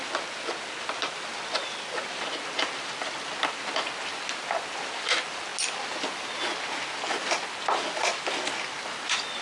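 Irregular light clicks and taps, roughly two a second, of small metal parts and a hand tool being handled while a motorcycle handlebar switch housing is reassembled.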